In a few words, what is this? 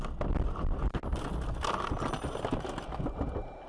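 vehicle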